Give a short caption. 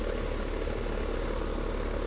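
Heat pump outdoor condenser unit running steadily: the fan and compressor make an even drone with a low electrical hum underneath.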